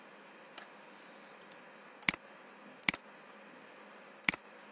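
Computer mouse clicks: four sharp single clicks spaced about a second apart, with a couple of fainter ticks between them.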